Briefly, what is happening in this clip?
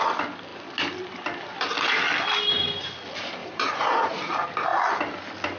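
Perforated steel ladle scraping and clinking against a steel kadai as potatoes and peas are stirred and roasted. The strokes come irregularly, a few with a brief metallic ring.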